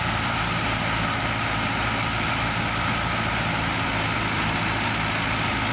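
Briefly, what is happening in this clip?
Massey Ferguson 385 tractor's diesel engine running steadily.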